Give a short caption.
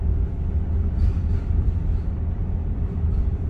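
Scania K230UB city bus's five-cylinder diesel engine running steadily as the bus drives along, with a deep rumble and a note that rises and falls a little.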